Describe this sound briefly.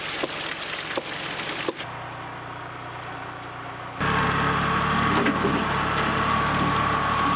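Two sharp knocks.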